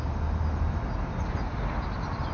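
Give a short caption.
Outdoor ambience.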